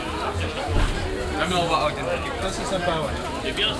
On the weekly village market. The sound of visitors passing by, plastic shopping bags and different market stalls.
international village scapes and topographic field recordings